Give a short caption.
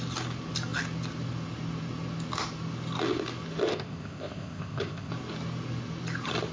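A person biting and chewing hard frozen matcha ice: sharp, irregular crunches.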